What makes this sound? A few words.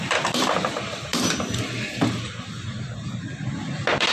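hand tools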